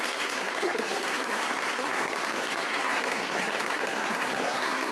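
Audience applauding, many hands clapping steadily after breaking out suddenly.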